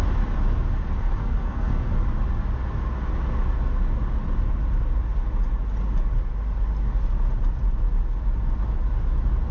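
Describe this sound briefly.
A car driving along a highway: a steady low rumble of engine and tyre noise on the road.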